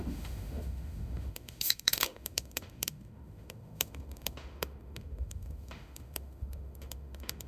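A loud crackling, rustling burst about one and a half seconds in, then a drink poured into a metal camping mug, foaming up with many small sharp pops of fizz.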